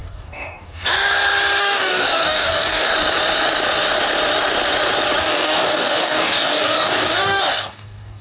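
Small 6-inch electric chainsaw starting up about a second in, running at full speed through wood for about six seconds, then winding down.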